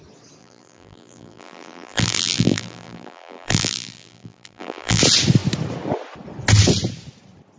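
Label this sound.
rifle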